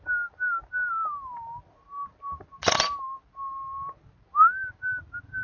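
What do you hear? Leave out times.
Someone whistling a slow tune: a single clear tone moving between notes, now and then gliding down. Three sharp clicks cut across it.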